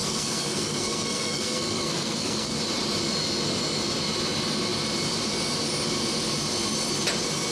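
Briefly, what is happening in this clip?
Loud, steady hiss of steam pouring into a plastic steam bag wrapped around a wooden hull plank, which is being steamed soft so it can be bent into place.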